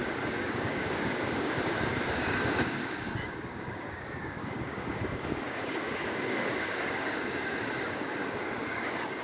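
Ocean surf breaking and washing up the sand, a continuous rush of noise, with wind buffeting the microphone. The rush eases somewhat about three seconds in.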